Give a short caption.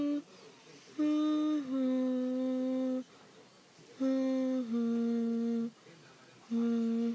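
A person humming a slow, simple lullaby: five two-note phrases with short pauses between them, each note held steady.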